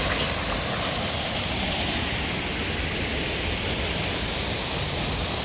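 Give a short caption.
Rushing river rapids with a small waterfall behind: a steady, even roar of moving water.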